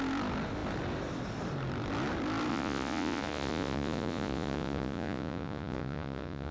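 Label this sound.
dirt bike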